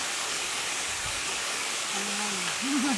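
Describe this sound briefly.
Steady rushing of running stream water.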